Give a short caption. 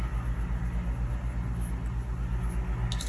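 Hands handling and pinning knit fabric.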